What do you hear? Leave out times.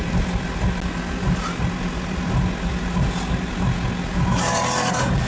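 CNC milling machine running steadily, its axes moving a Sharpie held in the spindle over an aluminum plate: a low machine hum with a few faint steady tones.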